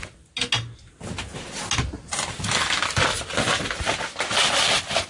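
Hands handling a plastic action figure and packaging close to the microphone: after a short lull, a run of small clicks, taps and crinkles starts about half a second in.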